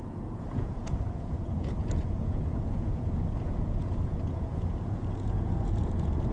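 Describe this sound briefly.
Car engine and road noise heard from inside the cabin as the car pulls away from a stop.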